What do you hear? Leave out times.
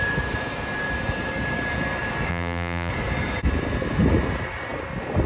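A Skyline rapid-transit train pulling out of the station.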